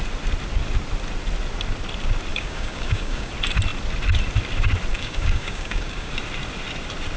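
Mountain bike clattering down a loose, rocky trail: irregular clicks and rattles as the tyres hit stones, over a low rumble with thumps, the hardest about four seconds in.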